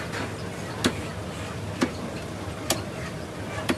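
Heavy meat cleaver chopping chicken on a wooden chopping block: four sharp chops, about one a second.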